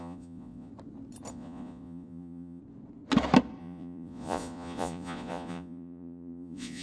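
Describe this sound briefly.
Small foley clicks and rattles over a steady low hum.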